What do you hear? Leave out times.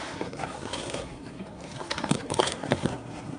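Hand crumbling and squeezing wet, dusty charcoal slabs in a plastic tub.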